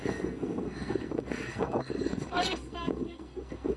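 Wind buffeting the camera microphone in a steady low rumble, with a short burst of a woman's voice about two and a half seconds in.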